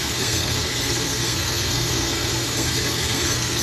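Water tap running steadily into a bathroom sink, an even rush of water.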